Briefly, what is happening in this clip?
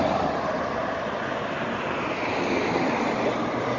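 A utility pickup truck drives past close by over the railroad crossing.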